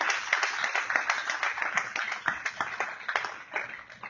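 A small crowd clapping; the claps thin out and get quieter near the end.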